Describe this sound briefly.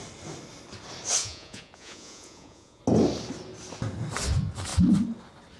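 A thin 14-gauge steel sheet being pulled from a stack and handled.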